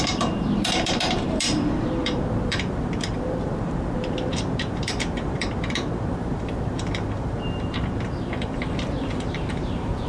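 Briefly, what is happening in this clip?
Metal clicks and clinks of a bolt and nut being fitted by hand to mount a rubber foot on a generator's steel frame: scattered single clicks.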